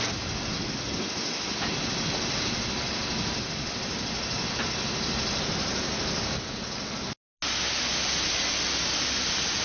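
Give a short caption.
Wind rushing over the microphone, a steady noise throughout.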